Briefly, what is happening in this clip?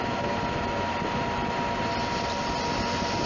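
Monarch 10EE metal lathe running steadily, turning a steel part, with a steady high whine.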